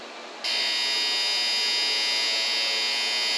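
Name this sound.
buzzer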